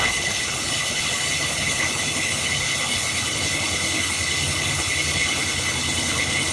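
DeWalt 18V XR cordless drill with a large core bit (hole saw) boring into a wall to cut the hole for a boiler flue pipe. It starts abruptly and runs at a steady speed, a loud, high-pitched cutting noise with a steady whine.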